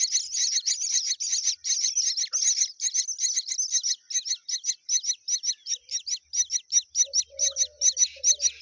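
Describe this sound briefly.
Common myna nestlings begging with rapid, high-pitched chirping while the adult feeds them at the nest.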